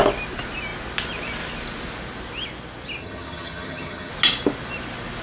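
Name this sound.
dishes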